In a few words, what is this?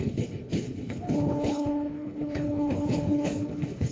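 passenger train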